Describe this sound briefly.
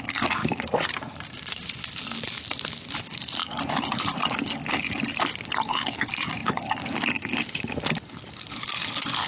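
Close-miked eating of a sauce-glazed Korean fried chicken drumstick, taken in small nibbling bites: a continuous run of wet, sticky chewing clicks and light crunches of the fried coating, easing briefly a few times.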